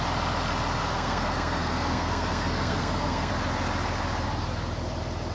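Diesel semi-truck engine idling: a steady, even running noise with no revving.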